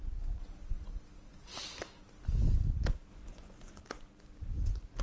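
Tarot cards being drawn from a fanned spread and laid face down on a rug: light taps and slides of card stock about once a second, with a brief swish about two seconds in and a low thump near the middle.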